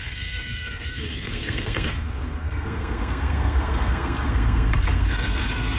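Pen-style electric precision screwdriver running in two bursts, a whirring motor-and-gear whine as it turns small laptop screws, with a few sharp clicks about one and a half seconds in.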